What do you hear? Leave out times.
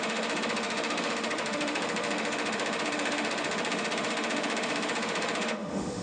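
Pneumatic rivet buster hammering its chisel against rivet heads on a wrought-iron beam, driving out old rivets, in five bursts of rapid blows with short pauses. In the pauses a low steady hum is heard.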